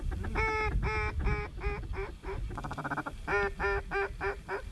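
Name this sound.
duck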